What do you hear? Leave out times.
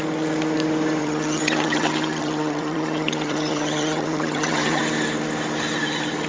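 A boat motor running steadily at one unchanging pitch.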